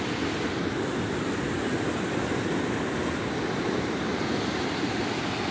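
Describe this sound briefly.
River water pouring over a low dam's weir and churning in the whitewater below: a steady rushing noise.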